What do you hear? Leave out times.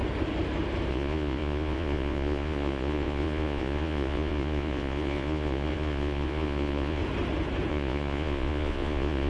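Diesel locomotive engine running steadily, a constant low drone.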